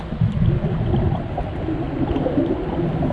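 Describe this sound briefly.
Scuba divers' exhaled bubbles from their regulators, an irregular low gurgling rumble heard underwater, swelling in surges as breaths are let out.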